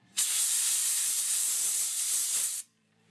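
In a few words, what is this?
air blow gun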